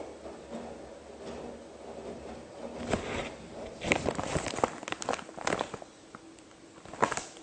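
Girbau commercial front-load washer tumbling a load in its hot main wash: a steady low hum, then wet laundry slapping and water sloshing in the drum in clusters about halfway through and again near the end.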